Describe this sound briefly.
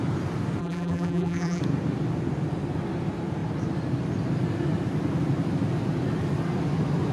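Steady low outdoor rumble, even throughout.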